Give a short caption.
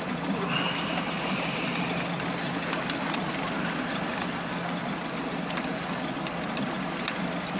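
Motorboat engine running steadily with the boat underway, a constant low hum over the rush of water and air.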